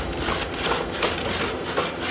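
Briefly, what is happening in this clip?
Boston Dynamics SpotMini four-legged robot walking: a steady electric motor whine with irregular taps of its feet on the hard floor.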